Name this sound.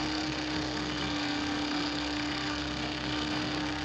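RC plane motor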